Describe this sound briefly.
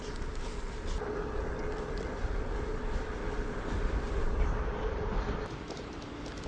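Wind rushing over a handlebar-mounted camera and road rumble from a bicycle being ridden along a village road.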